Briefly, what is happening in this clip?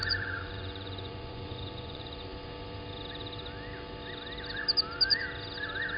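Night chorus of frogs and insects at a bush waterhole.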